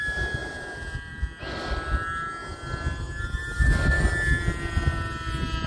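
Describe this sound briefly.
E-flite UMX Timber X RC plane's electric motor and propeller whining overhead, the pitch wavering slightly as the throttle changes, over a low rumble of wind on the microphone.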